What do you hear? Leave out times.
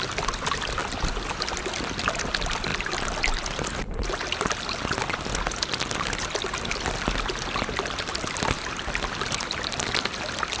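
Steady rushing water, like a stream or pouring water, with an even, unbroken hiss.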